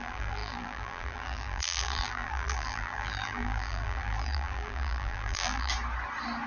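Ju Xing Carbon Fiber 3x3 fidget spinner handled and flicked: two sharp clicks about four seconds apart, the second as it is set spinning, with faint small ticks from the fingers and spinner between them.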